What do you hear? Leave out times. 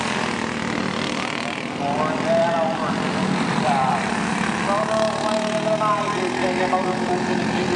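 Several champ kart engines racing together at speed, a steady buzzing drone that wavers up and down in pitch as the karts go through the turns and pass.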